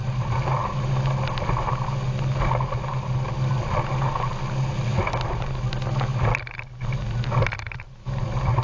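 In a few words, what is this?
outboard motor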